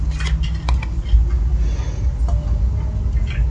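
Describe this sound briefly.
Scattered small clicks and taps of plastic slime tubs and lids being handled over a metal muffin tin.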